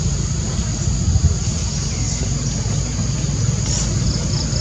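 Steady high-pitched drone of insects such as cicadas or crickets over a continuous low rumble, with a few faint short chirps near the end.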